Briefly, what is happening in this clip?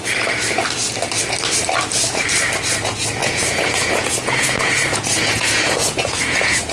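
A dog licking the inside of a red paper milkshake cup, with irregular wet tongue laps, small clicks and crinkles of the cup throughout.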